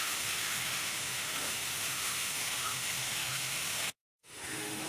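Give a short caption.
Onion and spice masala sizzling steadily in hot oil in a pan as it is stirred and sautéed down with a wooden spatula.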